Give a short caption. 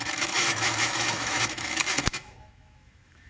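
Highlead GG0028 industrial zigzag sewing machine running a 25-stitch automatic cycle.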